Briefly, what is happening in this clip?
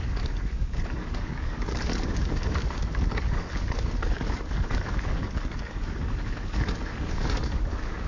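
Mountain bike riding over a rough, rocky trail: a continuous clatter and rattle of the bike on rocks and dirt, with wind rumbling on the microphone.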